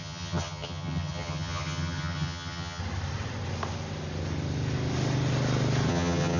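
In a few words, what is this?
engine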